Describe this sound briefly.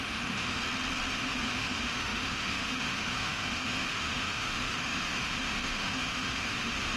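Cessna 172's piston engine and propeller droning at steady power, heard from inside the cabin.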